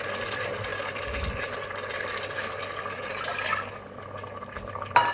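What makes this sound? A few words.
cooking pot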